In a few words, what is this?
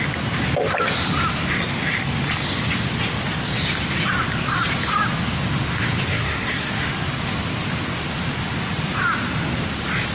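crow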